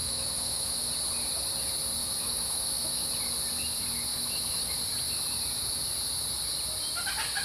Shuishang Ln., Puli Township - A small village in the morning
A small village in the morning, Bird calls, Crowing sounds, Dogs barking
Zoom H2n MS+XY